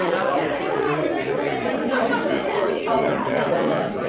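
Several people talking at once in a room: steady, indistinct, overlapping chatter with no single clear voice.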